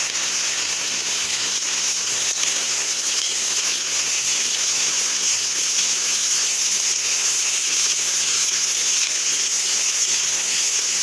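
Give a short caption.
Rain falling steadily on trees, a dirt yard and stone paving.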